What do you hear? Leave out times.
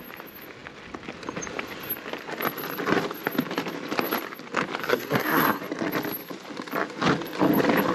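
Tyres of a Cube Stereo Hybrid 160 SL e-mountain bike rolling over loose gravel and stones: a continuous crunching with many small clicks and rattles from the bike, swelling and fading as the ground changes.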